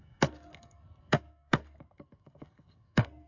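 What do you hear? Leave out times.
Large knife chopping a water snake on a wooden chopping board.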